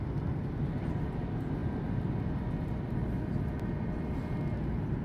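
Cabin noise of a Ryanair Boeing 737-800 descending on approach with flaps extended: a steady, even rush of jet engines and airflow, heavy in the low end, with a faint steady whine above it.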